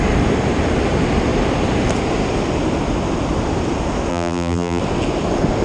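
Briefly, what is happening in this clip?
Ocean surf breaking and washing up a sandy beach, a steady rushing noise.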